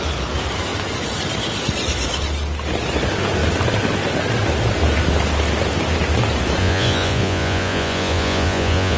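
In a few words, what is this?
RC truck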